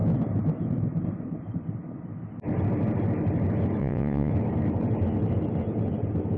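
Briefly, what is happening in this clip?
Steady running noise of a John Deere combine harvesting wheat, heard from inside the cab: engine, threshing and fan noise together.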